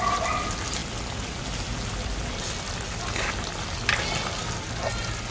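Chicken afritada stew simmering in tomato-sauce broth in a frying pan, bubbling with a few small pops over a steady low hum.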